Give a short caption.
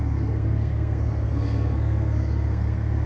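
A motor running steadily.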